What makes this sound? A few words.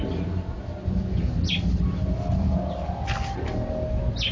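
rooster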